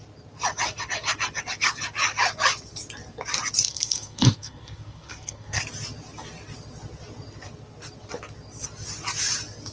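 Tip of a liquid glue bottle rubbed across paper in quick, repeated strokes, then a single sharp knock about four and a half seconds in, followed by faint paper rustling as a glued panel is pressed into place.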